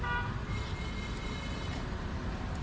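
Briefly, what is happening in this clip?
Steady street traffic noise.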